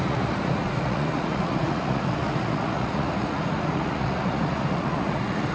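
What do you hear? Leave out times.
Electric MRT metro train running along an elevated track, heard from inside the passenger car: a steady low rumble and hum with a hiss above it.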